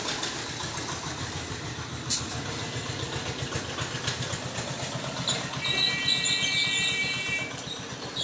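An engine running at idle, a low uneven rumble. About two-thirds of the way through, a steady high-pitched tone sounds for about two seconds.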